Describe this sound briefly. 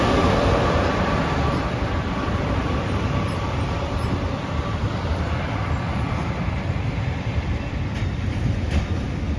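Railway train running past on the track, a continuous loud running noise with wheels clicking over the rail joints.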